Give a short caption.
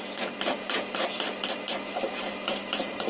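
Victorinox pocketknife blade stroked back and forth along a strop charged with grey polishing paste, honing the edge.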